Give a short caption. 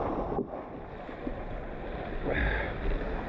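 Wind buffeting the microphone over the rush of water while out on a foiling paddleboard.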